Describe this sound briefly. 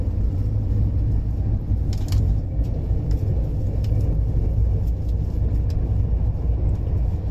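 Duronto Express train running at speed.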